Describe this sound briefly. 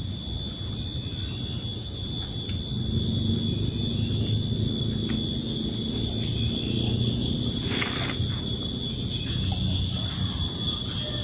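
Steady high-pitched shrill of insects in chorus, wavering slightly without a break.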